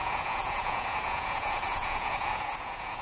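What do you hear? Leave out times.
Steady hiss of background noise with no distinct sound in it: quiet room tone raised by the recorder's gain.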